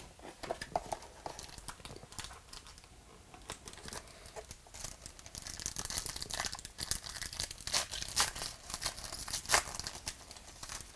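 Foil wrapper of a Contenders Optic football card pack being handled and torn open by hand: a run of quick crinkling crackles that grows denser and louder in the second half.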